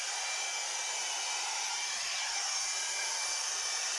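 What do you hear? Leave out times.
Sayona hot air styling brush running steadily, a constant blowing hiss with a thin high motor whine, as it is drawn through long hair.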